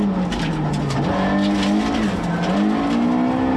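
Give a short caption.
Rally car engine heard from inside the cabin at full stage pace, revs climbing and dropping sharply several times through gear changes and lifts. Gravel hisses under the tyres and loose stones clatter against the underbody.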